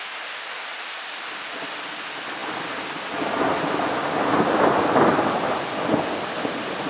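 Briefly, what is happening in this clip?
Steady rain hissing.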